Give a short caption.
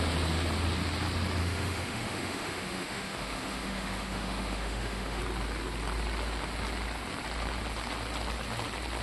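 Heavy rain falling on a waterlogged street.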